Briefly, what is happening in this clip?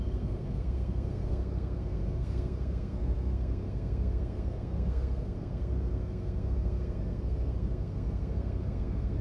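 Volvo B7TL double-decker bus running, heard from inside, with its six-cylinder diesel's low drone.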